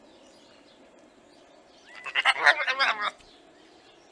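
A goat bleating once: a loud, wavering call lasting just over a second, about two seconds in.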